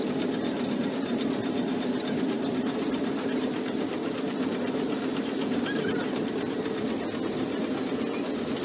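Glass bead-rolling machine running steadily: its grooved steel rollers turn and press a hot glass rod into beads, with a fast, even mechanical clatter over a constant motor hum.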